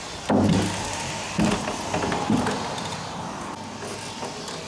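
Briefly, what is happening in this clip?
Permobil F3 power wheelchair rolling over a plywood ramp, its electric drive running, with knocks and thumps as the wheels go on and off the plywood and the freshly adjusted air shocks take the bumps.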